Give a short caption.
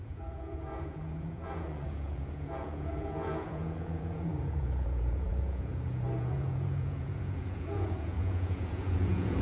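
Diesel freight train passing a grade crossing.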